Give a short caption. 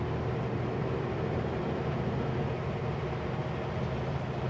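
Kenworth W900L semi truck's diesel engine running on the highway, a steady low drone with road noise.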